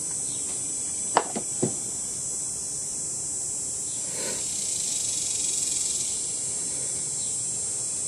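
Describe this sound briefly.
Steady high-pitched chirring of insects.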